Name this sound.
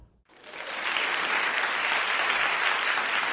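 applause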